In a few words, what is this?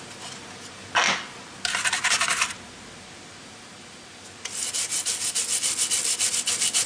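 brush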